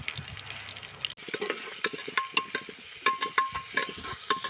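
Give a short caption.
Sliced onions frying in hot oil in an aluminium pressure cooker.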